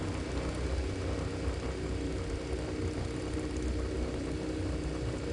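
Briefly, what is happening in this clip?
Motorcycle engine running at a steady cruising speed, a continuous drone, with heavy wind rumble on the microphone.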